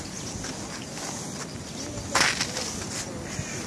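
Footsteps on packed snow with a quiet outdoor background, and one short, louder crunch a little past halfway.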